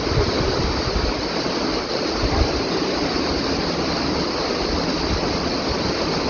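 Steady rush of a river flowing through a rocky gorge.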